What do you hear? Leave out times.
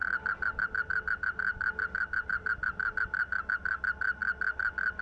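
Black-spectacled toad (Asian common toad) giving its mating call.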